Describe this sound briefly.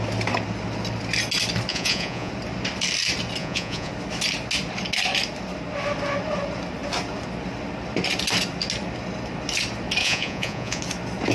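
Masking tape being pulled off its roll and handled, with scattered short clicks and rustles of small fan-motor parts and wires being handled.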